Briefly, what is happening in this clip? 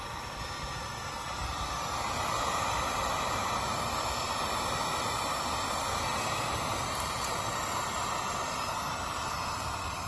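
Electric heat gun running, its fan blowing hot air with a steady whirr, used to soften the adhesive on a motorcycle fork reflector.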